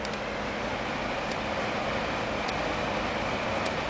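Steady rain falling outside an open window, a constant hiss with a few faint ticks of drops.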